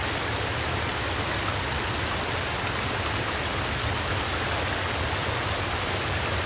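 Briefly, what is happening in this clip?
A faint, quiet outdoor bed with a few short, high chirps.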